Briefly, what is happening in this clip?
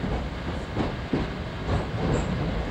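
NJ Transit commuter train rolling along the track, heard from inside the car: a steady rumble with irregular clacks and knocks of the wheels over rail joints and switches.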